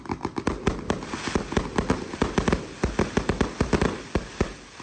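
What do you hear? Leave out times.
A 144-shot fireworks compound cake with 30 mm tubes firing.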